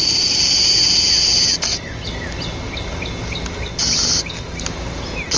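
A loud, high-pitched buzzing hiss that cuts in and out: a long stretch that stops about one and a half seconds in, then two shorter bursts later on, like insects calling. In the gap between, a bird gives a string of short, falling chirps, about two a second.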